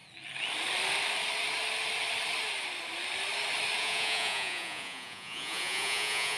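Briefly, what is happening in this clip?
Corded electric drill run free off a DC-to-AC power inverter on a car battery.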